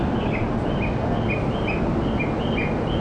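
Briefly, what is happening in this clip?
Railway station ambience: a steady rumble of trains and crowd.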